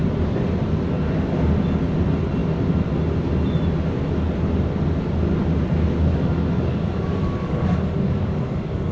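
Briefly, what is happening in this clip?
Tokyo Metro 9000 series electric train running at speed, heard from inside the car: a steady rumble of the wheels on the rails with a faint steady whine.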